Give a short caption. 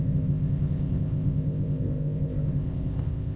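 Honda Civic EK coupe's engine running steadily while driving, with a low droning note.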